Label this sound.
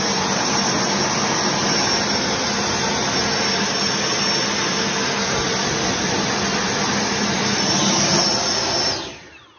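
ducted fan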